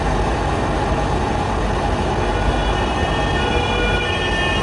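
Steady low rumble of an airliner's engines as heard from the cockpit while the plane taxis. Faint, slightly wavering high tones come in about halfway through.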